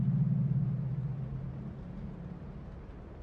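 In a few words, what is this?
drone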